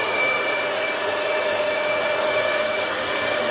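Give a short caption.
Union BFT125 horizontal boring machine's table feed drive running, a steady mechanical whine with several gear tones as the table traverses under variable-speed feed.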